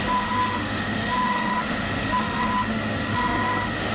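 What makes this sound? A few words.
excavator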